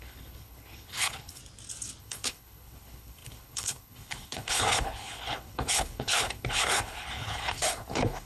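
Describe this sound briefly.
Diary-decorating handwork with paper materials: scattered small taps and clicks.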